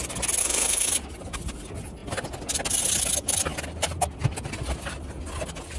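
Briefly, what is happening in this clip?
Plastic instrument cluster housing rubbing and scraping against the dash as it is worked out of its opening, in two hissing scrapes with a few sharp plastic clicks later on.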